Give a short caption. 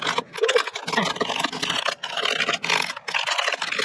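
Typing on a computer keyboard: a quick, irregular run of keystroke clicks with a few brief pauses.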